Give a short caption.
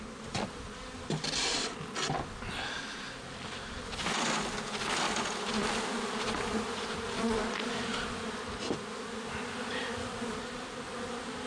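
Honeybees buzzing steadily around an open hive.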